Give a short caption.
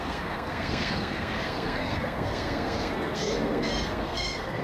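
Birds calling and chirping over a steady low rumble.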